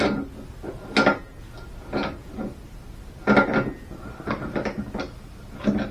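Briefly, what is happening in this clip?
The steel gland of a mini Kobelco excavator's hydraulic boom cylinder being unscrewed from the barrel by hand and with channel-lock pliers.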